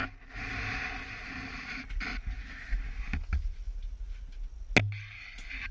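Rustling and scraping of nylon ice-tent fabric and gear being handled as the camera moves out through the tent doorway, with a few knocks and one sharp thump about four and a half seconds in.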